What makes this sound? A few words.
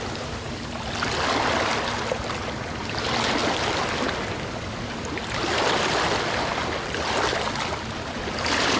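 waves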